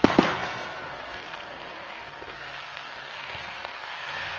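Two fireworks shells bursting in quick succession about a quarter second in, sharp bangs followed by a fading rumble, over a steady background hiss.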